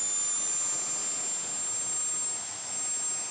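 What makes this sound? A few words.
jet engine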